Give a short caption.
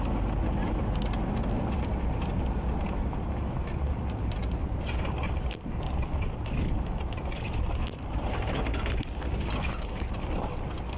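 A vehicle driving along a rough dirt track, heard from on board.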